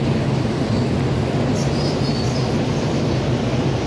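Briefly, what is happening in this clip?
Steady rush of the Düden waterfall's fast-flowing water.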